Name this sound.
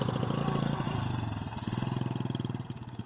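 ATV engine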